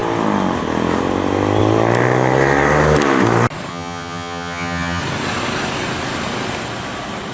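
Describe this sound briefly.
Garuda Indonesia Boeing 737-800 jet passing overhead.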